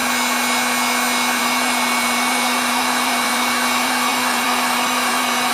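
Electric heat gun running steadily, a continuous rush of blown air over a constant low hum, as it heats an acrylic rod to soften it for bending.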